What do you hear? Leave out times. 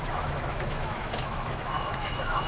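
Steady low rumble of a bus's engine and road noise heard from inside the moving bus, with faint voices in the background.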